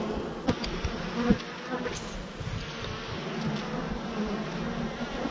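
Honeybees buzzing steadily right at the microphone, a dense cluster bearding at the hive entrance of an overcrowded colony. A few short knocks stand out over the hum, the loudest about a half and one and a half seconds in.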